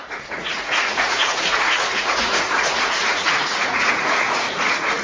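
Audience applauding, many hands clapping in a dense steady patter that starts a moment in.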